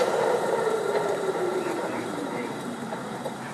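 Asphalt saw's large blade spinning down: a whir that fades steadily and sinks a little in pitch.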